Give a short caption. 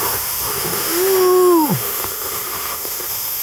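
Pressure washer spray hitting a red-hot cast iron exhaust manifold: a sudden loud burst of hissing steam that settles into a steady hiss.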